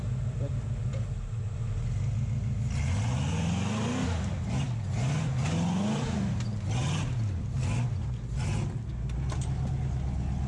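Rock-crawling Jeep's engine idling, then revved up and down about four or five times from about two and a half seconds in as it bumps up over the rocks, with sharp knocks mixed in during the revving.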